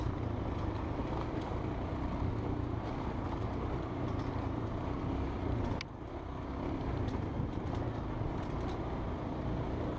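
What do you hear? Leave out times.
Honda trail bike engine running steadily under way on a rough, rocky dirt track, with wind rush and small knocks and rattles from the bike over the stones.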